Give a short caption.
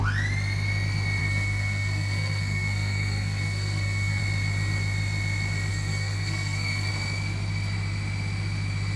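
Electric food processor running steadily as it blends an ice-cream mixture, with a high motor whine.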